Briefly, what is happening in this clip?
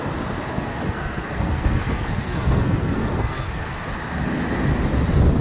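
Wind rushing over the microphone of a camera mounted on a swinging, bouncing Slingshot reverse-bungee ride capsule.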